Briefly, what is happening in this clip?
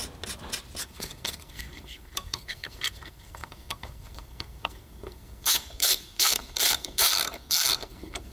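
Ratchet wrench clicking as the oil line's fitting is tightened onto the engine's crankcase. Faint, scattered clicks come first.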